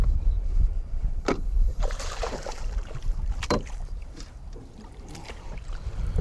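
Wind buffeting the microphone, with a hooked bass thrashing and splashing at the surface beside the boat and a landing net scooping it out of the water. A few sharp knocks and a short burst of splashing come between one and a half and three and a half seconds in.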